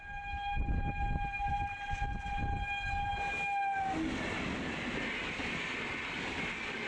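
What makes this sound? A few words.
train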